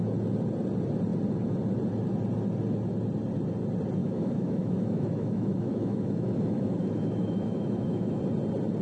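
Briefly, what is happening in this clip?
Steady engine and airflow noise inside the cabin of a small airliner on final approach.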